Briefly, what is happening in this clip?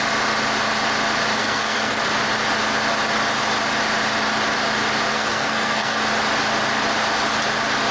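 Circular sawmill's engine and spinning head saw running steadily: an even mechanical hum with a constant low tone and no change in level.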